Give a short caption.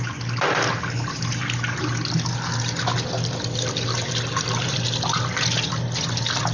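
Bathroom water.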